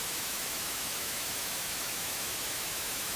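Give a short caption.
Steady hiss of static (white noise) on the broadcast feed, which stands in for the courtroom audio while the court is muted. It holds at one even level with no other sound in it.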